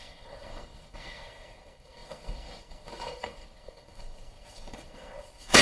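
A confetti-filled balloon pricked and bursting with one sharp, loud pop near the end, after a few seconds of faint rustling and handling.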